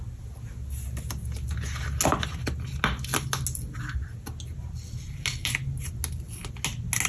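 Flexible silicone mold bent and twisted by hand to pop a melted-crayon teddy bear out: a run of scattered crackles and clicks as the silicone peels away from the wax, the two sharpest snaps about two seconds in.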